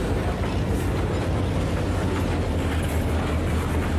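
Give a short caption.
Freight train cars rolling past with a steady heavy rumble and wheels clacking over the rail joints.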